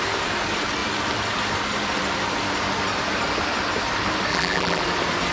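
Steady rushing of a mountain stream's flowing water, an even, unbroken noise.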